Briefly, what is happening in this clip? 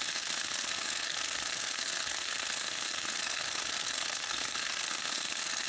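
Canon EOS-1D X Mark II's mirror and shutter firing in continuous high-speed burst, a rapid, unbroken mechanical clatter that holds an even pace throughout.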